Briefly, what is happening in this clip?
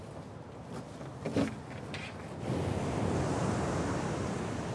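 Steady outdoor background rush with a few sharp clicks and knocks from belongings being handled in a car boot.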